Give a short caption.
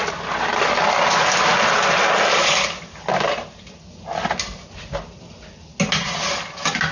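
A cardboard box of dry rigatoni being opened and the pasta rattling and pouring into a pot of boiling water, amid irregular clicks and clatter of kitchen handling, with several longer stretches of rustling and rattling.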